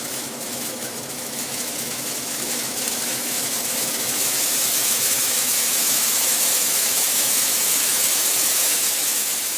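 A dry Christmas tree burning fast, its flames making a steady rushing hiss that grows louder over the first five seconds or so and then holds.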